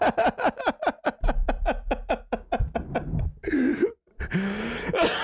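A man laughing hard into a close microphone: a fast run of short ha-ha pulses for about three and a half seconds, then a high gasp and breathy, wheezing laughter near the end.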